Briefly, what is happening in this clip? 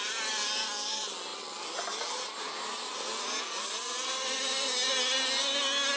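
Small two-stroke petrol engines of 1/5-scale RC buggies running and revving, their pitch rising and falling as the throttle is worked, with a steadier engine note underneath.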